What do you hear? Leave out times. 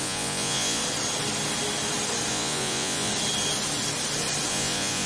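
Corded electric hair clippers buzzing steadily as they cut short hair on the back and side of the head.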